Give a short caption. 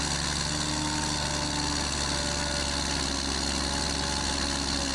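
Bulldozer's diesel engine running steadily.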